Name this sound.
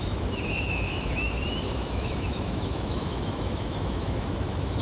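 bird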